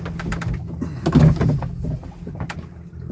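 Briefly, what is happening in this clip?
Low hum of a MotorGuide R3-40 electric trolling motor running.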